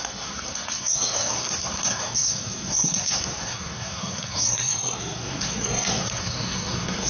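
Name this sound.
animal calls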